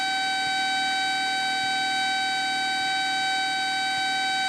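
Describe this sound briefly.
Cessna 172 stall warning horn sounding one steady high tone.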